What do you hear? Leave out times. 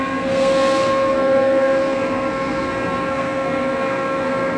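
Tarus TPEXHD412 CNC gun drill running with its hydraulic pumps on: a steady, even humming whine.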